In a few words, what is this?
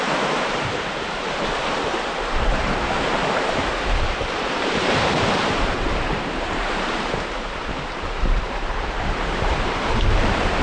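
sea waves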